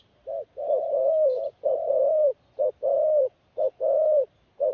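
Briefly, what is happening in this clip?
Spotted dove cooing.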